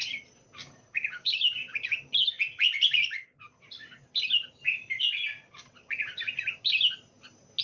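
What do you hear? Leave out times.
Caged red-whiskered bulbuls singing and calling: short, bright chirping phrases, one after another with brief gaps.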